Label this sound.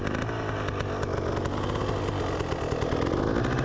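motorcycle engine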